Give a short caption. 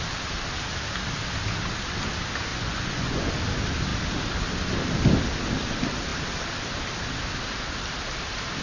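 Steady rain with thunder.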